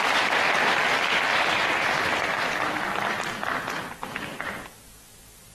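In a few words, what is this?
applause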